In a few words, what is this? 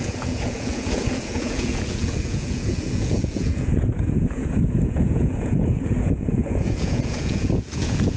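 rumble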